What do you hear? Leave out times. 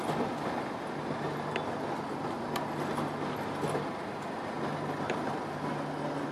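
Automatic CFL glass-tube wiping and brushing machine running: a steady mechanical clatter with frequent light clicks over a low hum that drops out now and then.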